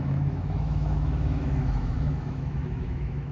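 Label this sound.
car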